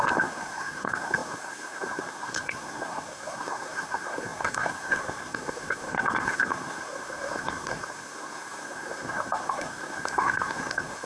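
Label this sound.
gold pan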